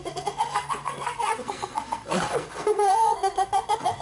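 Hard, uncontrolled laughter, a quick run of short pitched bursts that goes on almost without a break, over a faint steady low hum.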